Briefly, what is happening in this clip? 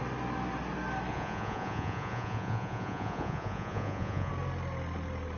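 Diesel tractor engine running hard, pulling an overloaded trolley up a slope.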